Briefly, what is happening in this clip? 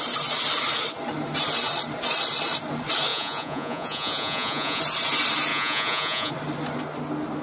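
A turning tool cutting the outside of a spinning mulberry bowl blank on a wood lathe: a hissing, scraping cut in repeated passes with short breaks, over the lathe motor's steady hum.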